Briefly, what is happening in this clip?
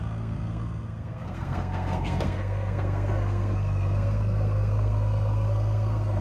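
Diesel engines of a JCB 3DX backhoe loader and a JCB tracked excavator running under load while digging and moving soil.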